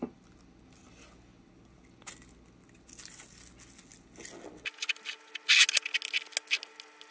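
A spoon scraping and tapping as cooked rice is scooped and pressed into a bowl lined with plastic wrap, with the wrap crinkling. Only a few soft clicks at first, then a quick run of clicks and scrapes over the last three seconds.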